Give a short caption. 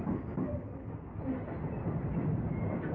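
Train rolling along the rails, its wheels clicking irregularly over rail joints under a steady rumble.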